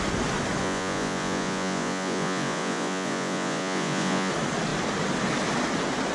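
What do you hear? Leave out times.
Rushing whitewater of a shallow, rocky river rapid, a steady roar of running water heard from a kayak in the current.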